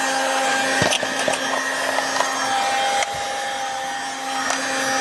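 12V car tyre-pump air compressor running with a steady electric-motor whine, with two sharp clicks about a second in and again around three seconds. The pump is broken: it runs and makes its noise, but no air comes out of the nozzle.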